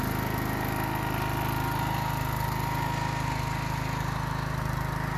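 Gravely Professional 5460 walk-behind tractor's engine running at a steady speed, back in running order after many years of standing unused. A steady whine sits over the even engine note.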